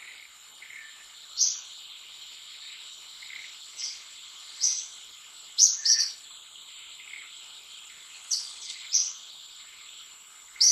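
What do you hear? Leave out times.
Forest ambience.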